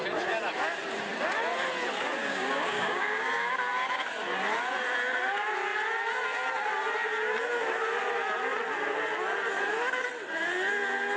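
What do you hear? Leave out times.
Several 600 cc crosscarts with motorcycle engines racing on a dirt track. Their engine notes overlap, each rising and falling as the carts rev up and back off through the bends.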